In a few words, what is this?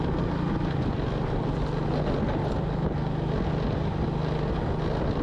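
engine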